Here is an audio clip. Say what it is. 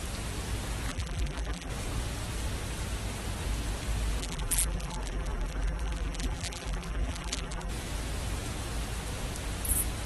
Soundscapes > Nature
20250906 03h00 Gergueil Garden ambience DJI single
Subject : Ambience recording from a garden in Gergueil. Recorded from under a wheel barrow. Date YMD : 2025 September 06 at 03h00 Location : Gergueil 21410 Bourgogne-Franche-Comte Côte-d'Or France Hardware : Dji Mic 3 internal recording. Weather : Processing : Trimmed and normalised in Audacity.